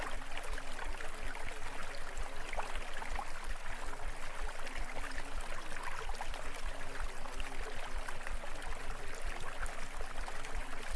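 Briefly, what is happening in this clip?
Steady rushing noise like a running stream, used as the masking bed of a subliminal track, over a constant deep hum.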